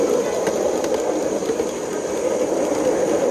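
3.5-inch gauge LBSC Juliet coal-fired live steam locomotive running along the track: a steady rushing noise with a few sharp clicks.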